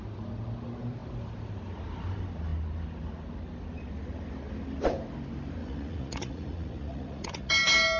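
Steady low rumble of road traffic passing, with a few sharp clicks. About seven and a half seconds in comes one loud metallic clang that rings for about a second.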